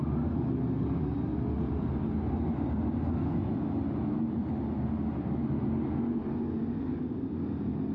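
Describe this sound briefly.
Several F1 stock cars' V8 engines racing round an oval, a loud continuous din with the engine notes repeatedly rising and falling as the cars rev up and pass.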